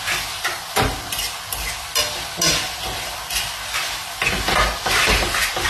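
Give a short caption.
Spaghetti in tomato sauce frying and sizzling in an aluminium frying pan as it toasts on the pan's base, with repeated scrapes and knocks of a utensil stirring and turning the pasta against the pan.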